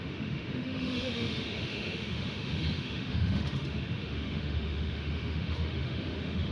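Road and engine rumble heard inside a moving vehicle, steady throughout, with a rush of hiss that swells about a second in and fades a couple of seconds later.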